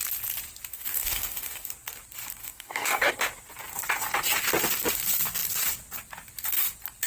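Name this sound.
packaging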